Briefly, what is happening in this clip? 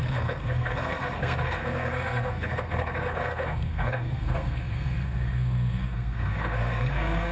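Four-cylinder enduro race car's engine running hard at speed, heard from the car itself.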